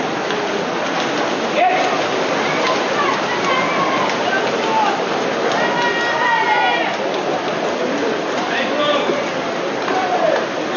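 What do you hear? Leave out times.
A crowd in a swimming pool hall shouting and cheering on swimmers: a steady loud din.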